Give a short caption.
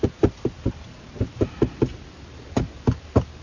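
A cleaver chopping sausage on a wooden cutting board.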